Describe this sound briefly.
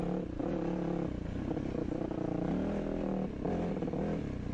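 Dual-sport motorcycle engine running as the bike is ridden along a rough trail, its pitch rising and falling with the throttle, with occasional knocks and clatter.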